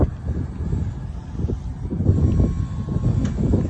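Braun wheelchair lift raising its platform under power: its hydraulic pump runs as an uneven low rumble, with a faint steady whine for about a second in the middle, mixed with wind on the microphone.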